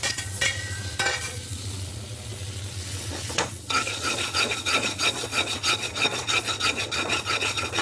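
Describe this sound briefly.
A long metal spoon scraping and stirring against a metal frying pan as raw chicken pieces are turned in a hot spice paste, with a light sizzle from the frying. The scraping comes in two long spells with a short lull between them, over a steady low hum.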